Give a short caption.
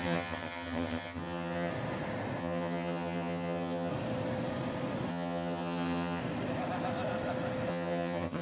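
Steady drone of marine engines and machinery from a salvage tug and floating crane barge.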